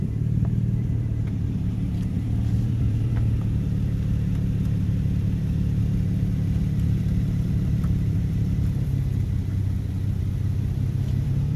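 A car engine running steadily at an even pitch, which shifts slightly near the end.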